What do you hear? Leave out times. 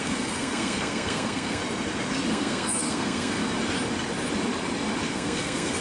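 Freight train of bogie hopper wagons rolling past with a steady, loud rumble and clatter of wheels on the rails.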